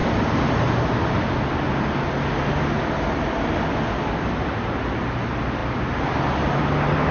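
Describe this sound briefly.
Road traffic at a city junction: a steady rush of passing cars.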